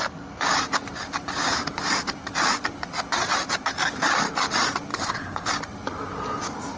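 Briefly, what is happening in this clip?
A stick of white chalk scratching and rubbing across a toned canvas panel in many short, irregular strokes, sketching the outline before painting.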